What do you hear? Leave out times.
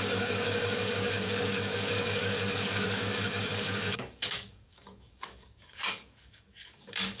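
Bandsaw running as a hardwood blank is fed through it.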